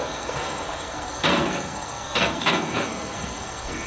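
Three short metallic knocks on a smoker's sheet-metal cabinet, one about one and a half seconds in and two close together a second later, as a damper is bolted on by hand with a screwdriver. Insects chirr faintly behind.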